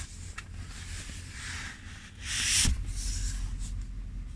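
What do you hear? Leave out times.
Low steady hum of a car cabin.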